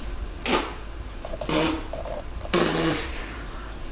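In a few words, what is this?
grater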